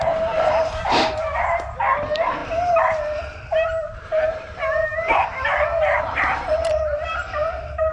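A pack of beagles baying and yipping on a cottontail's track, several dogs' voices overlapping in a continuous chorus: hounds in full cry running the rabbit. A sharp snap is heard about half a second in.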